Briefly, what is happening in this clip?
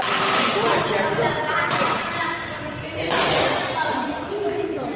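Indoor badminton doubles rally: rackets strike the shuttlecock in sharp cracks at irregular intervals, with shoes squeaking briefly on the court and voices echoing in the hall.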